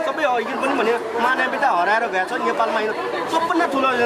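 Speech only: a man talking, with other voices in the background.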